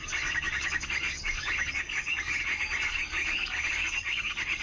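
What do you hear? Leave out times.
Recorded bird calls played nonstop from a small speaker as a lure for trapping birds with lime: steady, high-pitched, many rapid notes.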